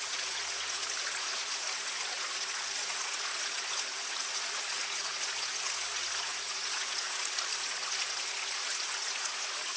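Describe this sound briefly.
Steady rushing noise like running water.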